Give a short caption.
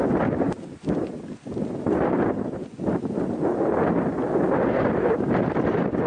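Mount Etna erupting.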